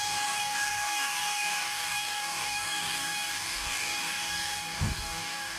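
Cooling fans on the RF power amplifier's heatsink running, a noisy steady whir with a few steady whining tones in it. Two dull bumps sound near the end.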